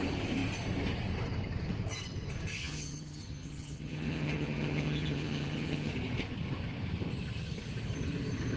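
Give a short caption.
Class 060-DA diesel-electric locomotive hauling a passenger train into the station. Its engine and wheels grow louder as it draws near.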